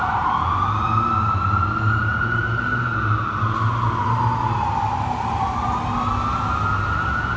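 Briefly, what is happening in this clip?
Wail sirens of a fire engine and a ladder truck responding, each slowly rising and falling.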